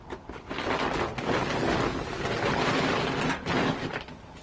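Woven plastic feed bags rustling and scraping in several irregular rustles as a compost-filled bag is handled and shifted.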